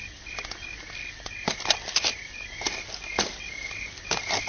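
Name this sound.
cricket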